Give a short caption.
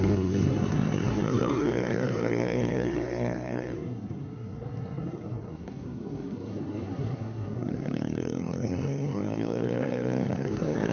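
Small supermoto-style motorcycles riding laps, their engines revving up and dropping back again and again as they accelerate and slow through the corners.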